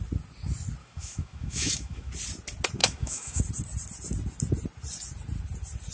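Fingers rubbing and smudging pastel colour on a sketchbook page: irregular scuffing with dull bumps against the book and table, and brief hissing swishes of skin on paper.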